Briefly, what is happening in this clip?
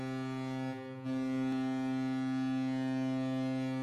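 Colorado Avalanche goal horn sounding to signal a goal.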